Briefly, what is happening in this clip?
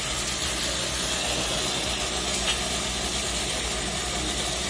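Small single-cylinder motorcycle engine idling steadily while running on petrol vapour instead of liquid fuel.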